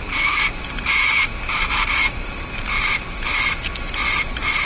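Steel guide block pressed against a running belt grinder's abrasive belt, grinding the cut-off bolt ends flush. It comes as about eight brief, faint scrapes at uneven spacing, one for each touch of the block to the belt.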